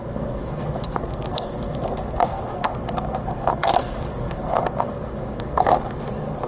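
Thin PET plastic bottle crinkling and clicking as it is handled and a rubber band is tucked through its fins: scattered small clicks and crackles, with two sharp clicks about two and a half and three and a half seconds in.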